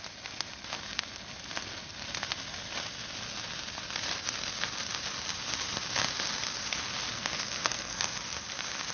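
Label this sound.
sparkler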